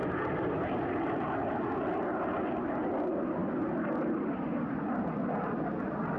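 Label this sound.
jet aircraft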